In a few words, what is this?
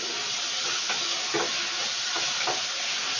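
frying pan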